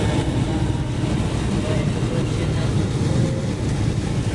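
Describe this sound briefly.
Steady road noise heard inside a moving car's cabin: a low rumble from the engine and tyres, with the hiss of tyres on a wet road.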